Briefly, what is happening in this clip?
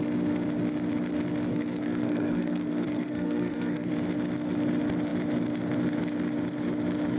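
Stick-welding arc from a Longevity Migweld 250 MP in stick mode, crackling and sputtering steadily as a rod burns along a bead, with a steady low hum underneath.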